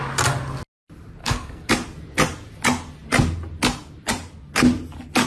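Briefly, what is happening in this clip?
Slime being squeezed, stretched and poked by hands.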